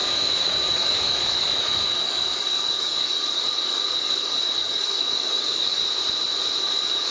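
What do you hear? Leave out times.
KC-135A's Pratt & Whitney J57 turbojet engines running steadily during a ground maintenance run, heard from inside the aircraft: a high whine over a rushing hiss.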